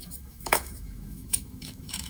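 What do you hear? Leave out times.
Clicks and taps of fountain pens being handled: one pen is capped and set down on the desk, and another is picked up and uncapped.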